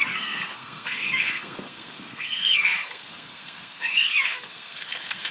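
White stork chicks begging on the nest: four calls, each rising then falling in pitch, about a second or so apart, followed near the end by a quick run of ticks.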